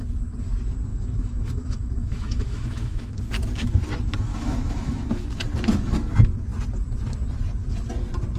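Newborn puppies suckling from their mother dog: irregular small clicking sounds over a steady low rumble.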